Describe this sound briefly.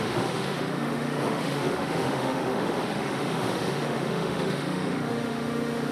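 Poulan Pro PP521ES single-stage snowblower's 136cc four-stroke engine running steadily under load while its auger throws snow, a continuous engine drone with a rushing hiss.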